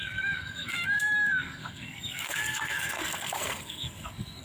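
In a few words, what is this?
birds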